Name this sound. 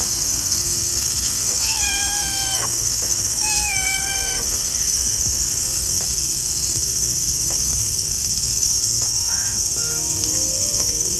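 cat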